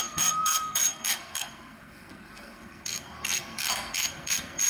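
Ratchet spanner clicking in quick, even strokes, about three clicks a second, as a bolt on the engine's thermostat housing is undone. The clicking pauses for about a second and a half midway, then resumes.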